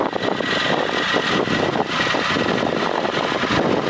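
Triumph Speed Triple 1050's three-cylinder engine idling steadily through an aftermarket Arrow exhaust, with an uneven burble.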